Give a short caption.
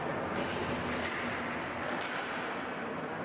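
Ice-rink play: skate blades scraping on the ice, with a few sharp clicks of sticks or puck, over a steady noise of the hall.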